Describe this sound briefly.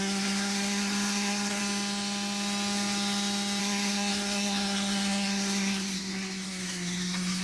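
Omega MegaMouth centrifugal pulp-ejection juicer switched on.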